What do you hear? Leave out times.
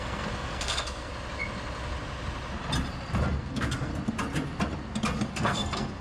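Heavy diesel engine running steadily.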